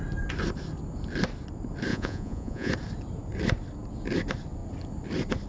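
Small kitchen knife slicing through a half onion and tapping the plastic cutting board beneath it, a steady run of crisp cuts about one every three-quarters of a second.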